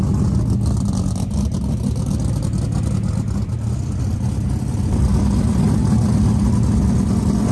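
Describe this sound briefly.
Street drag car's big V8 idling with a lumpy, loping rumble as it rolls up to the line.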